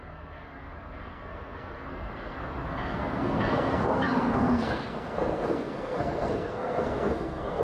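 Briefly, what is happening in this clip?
Amtrak Siemens ACS-64 electric locomotive No. 662 leading a passenger train.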